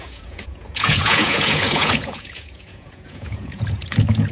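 Water pours into a steel bowl of fruit for about a second, starting about a second in. Near the end, hands slosh and rub the mangoes, green tomatoes and limes in the water to wash them.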